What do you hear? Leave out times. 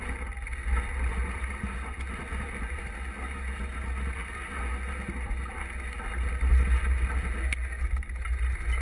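Steady rumble of wind buffeting and ride vibration on an action camera's microphone while riding a mountain bike over a grassy track, surging now and then.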